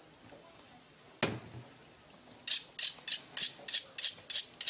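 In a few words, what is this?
knife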